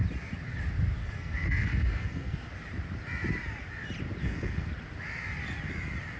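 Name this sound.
crow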